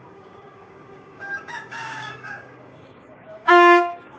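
A fainter pitched call, then near the end one loud, short, steady-pitched squawk.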